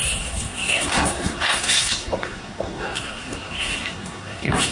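Rotary cutter rolling through pattern paper on a cutting mat: faint, scattered crisp rasps of the blade cutting, with a sharper tap near the end.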